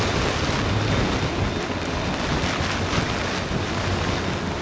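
Steady rushing noise of wind and heavy rain on the microphone, mixed with engine noise from the taxiing Airbus A300-600ST Beluga.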